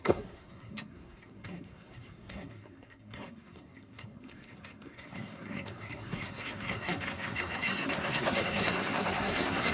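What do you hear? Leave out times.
Computerised embroidery machine stitching at a steady, fast rate.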